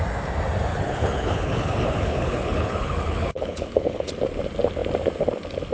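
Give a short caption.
Jetboil canister gas stove burner running with a steady hiss.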